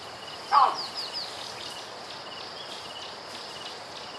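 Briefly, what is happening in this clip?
Forest ambience.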